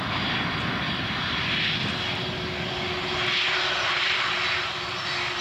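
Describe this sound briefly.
Airbus A300-600 jet engines running loud as the airliner moves along the runway.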